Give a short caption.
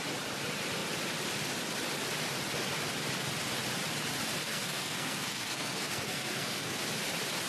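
Steady rushing and sloshing of flood water churned up by wheels driving through a flooded street.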